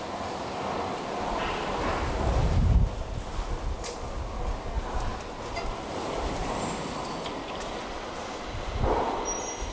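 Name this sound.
subway train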